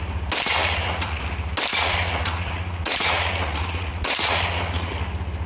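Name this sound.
gunshot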